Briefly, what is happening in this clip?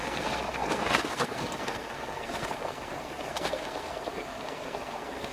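Water running into an LG front-loading washing machine's drum during the fill stage of its diagnostic test. It is a faint, steady rush with a few light clicks.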